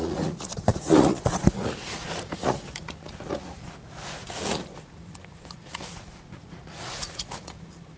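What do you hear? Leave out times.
Foam-backed carpet bed liner being handled and cut with a utility knife to clear a tie-down cleat: scattered rustles and scrapes of the carpet material.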